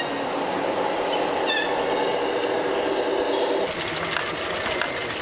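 An LGB garden-scale model freight train rolling along its track, a steady rumble with two short squeals from the wheels. About four seconds in, this gives way to small live-steam model engines driving belt-driven workshop models, a busy mechanical chatter with sharp clicks.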